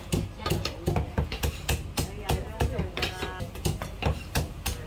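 Chinese cleaver chopping through a poached chicken onto a thick wooden chopping block, in steady sharp strokes of about three a second. Voices can be heard faintly in the middle of it.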